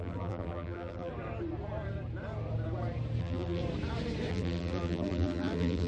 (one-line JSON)
{"title": "Silverstone Circuit, Towcester, United Kingdom - British Superbikes 2000 ... race two ...", "date": "2000-07-02 15:30:00", "description": "British Superbikes 2000 ... race two ... one point stereo mic to minidisk ...", "latitude": "52.07", "longitude": "-1.02", "altitude": "152", "timezone": "Europe/London"}